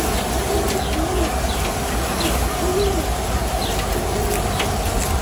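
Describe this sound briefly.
Honeybees buzzing as they fly in and out of the hive entrances, a faint steady hum.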